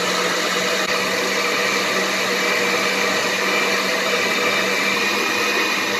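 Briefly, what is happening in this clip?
Countertop blender running steadily, grinding soaked rice and cinnamon in water into horchata: an even motor hum under the churning of the liquid.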